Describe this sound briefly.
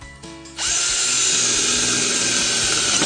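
Cordless drill boring into a metal square bar with a 7 mm cobalt bit.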